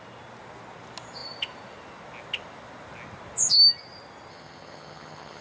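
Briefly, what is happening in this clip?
Male red-winged blackbird giving its whistle.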